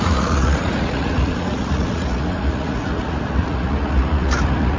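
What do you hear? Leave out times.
Road traffic on a street, with cars driving past.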